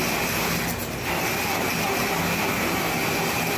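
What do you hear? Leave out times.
Commercial immersion blender motor running in a tall plastic container, puréeing roasted tomatoes, peppers and onion with toasted bread cubes into a thick sauce.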